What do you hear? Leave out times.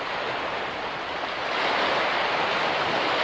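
Small waves washing onto a shore.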